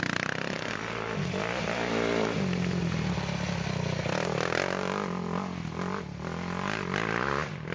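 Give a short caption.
Racing sport quad engines revving hard, the pitch rising and falling with throttle and gear changes as quads ride past on a dirt woods trail.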